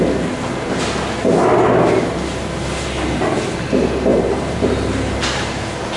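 Marker being written on a whiteboard in short, irregular strokes over a steady low room hum, with a louder noisy burst just before one and a half seconds in.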